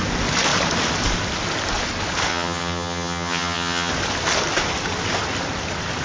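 Small waves washing against the shore in short swishes every second or two, over a steady low hum.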